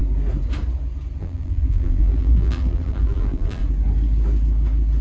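CUCV rock crawler's engine running under load as the truck climbs a rock ledge; the low rumble dips slightly, then grows louder about one and a half seconds in and holds. A few sharp knocks sound over it.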